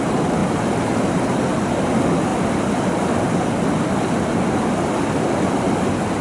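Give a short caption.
Fast-flowing river running over rapids and rocks: a loud, steady rush of water.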